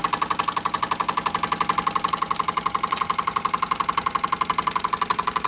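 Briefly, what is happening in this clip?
Wilesco D6 model steam engine running under steam: its oscillating cylinder makes a fast, steady chuffing as the flywheel spins.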